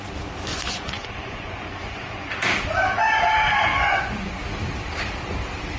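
A single drawn-out animal call, just over a second long, about two and a half seconds in, just after a sharp click.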